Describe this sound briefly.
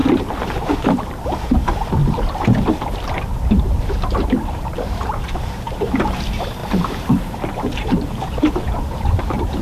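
Small waves lapping and slapping against a boat hull, with wind on the microphone and scattered small clicks and knocks.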